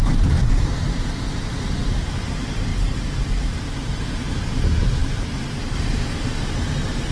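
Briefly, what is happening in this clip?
Low, steady rumble of a car driving at highway speed, heard from inside the cabin.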